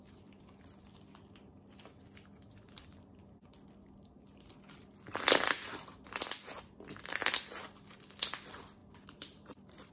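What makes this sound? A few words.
slime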